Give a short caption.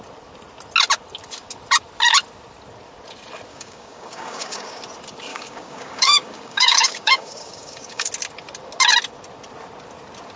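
Young chickens peeping in short, sharp calls, scattered irregularly and sometimes in quick pairs.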